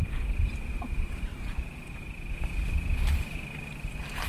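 Insects singing from the surrounding forest: one steady, high-pitched trill held at a single pitch, over a low rumble on the microphone, with a couple of faint clicks near the end.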